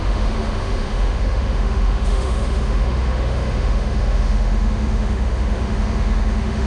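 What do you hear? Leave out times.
LGMG CMT96 off-highway dump truck's diesel engine running steadily under way.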